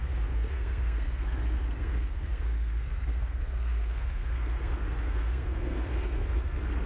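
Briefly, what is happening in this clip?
Steady, heavy wind rumble buffeting the microphone of a handlebar-mounted camera on a fast-moving road bicycle, with tyre noise from the road underneath.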